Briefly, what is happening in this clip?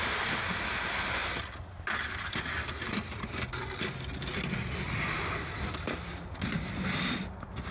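Push snow shovel's blade scraping along bare lake ice as it drives a strip of snow ahead of it, a continuous hissing scrape.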